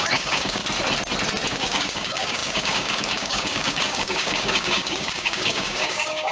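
A small dog's claws scratching and pawing rapidly at a wire bird cage, a fast, irregular clatter of clicks and scrapes that keeps going without a break.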